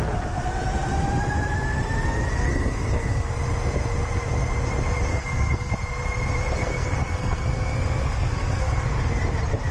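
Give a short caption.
Electric go-kart's motor whining while it is driven hard, its pitch falling as the kart slows and climbing again as it speeds up, over a heavy low rumble from the kart on the track.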